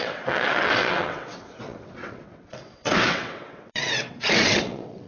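Sheets of used 5V metal roofing being handled, banging and flexing in several loud crashes that each ring out for a moment.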